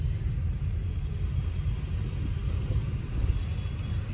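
Car in motion heard from inside the cabin: a steady low rumble of engine and road noise.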